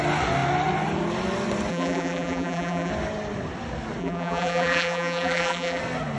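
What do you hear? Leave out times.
Drift cars sliding through a corner, their engines revving up and down again and again as the throttle is worked, with tyre squeal from the sliding tyres.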